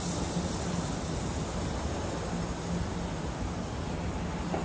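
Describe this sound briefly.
Steady outdoor noise of wind on the microphone and the open harbour.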